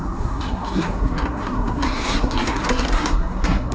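Electrical wires and plastic connectors of a wiring loom being handled on a wooden workbench: irregular light clicks and rustling.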